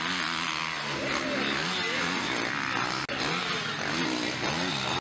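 Motocross dirt bikes racing, their engines revving hard and backing off again and again, the pitch rising and falling about once a second as the riders work the throttle. The sound drops out abruptly for an instant twice, about three seconds in and near the end.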